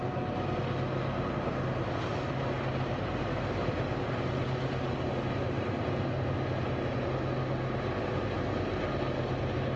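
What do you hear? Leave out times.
Several BNSF diesel-electric freight locomotives running, a loud steady engine drone with a throbbing low note that swells and fades.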